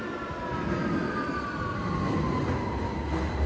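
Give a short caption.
Victoria Line 2009 Tube Stock train arriving at a platform and braking to a stop.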